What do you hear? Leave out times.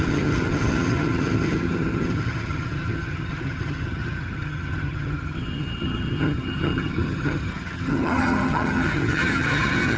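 Motorcycle engines running steadily while riding in a group.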